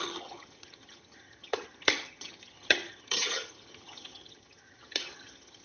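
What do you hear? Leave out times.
A metal spatula stirring and scraping a thick taro-leaf and fish-head curry in a metal karahi.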